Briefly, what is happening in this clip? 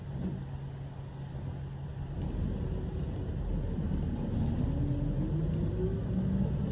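City bus engine idling at a standstill, heard from inside the cabin.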